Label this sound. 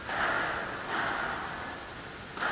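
padel ball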